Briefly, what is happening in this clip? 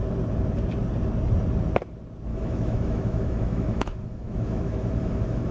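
A baseball pitch smacking into a catcher's leather mitt.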